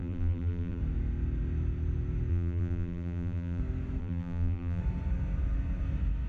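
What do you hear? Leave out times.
BMW E30 race car's engine heard from on board at racing speed, climbing in pitch in steps as it pulls through the gears.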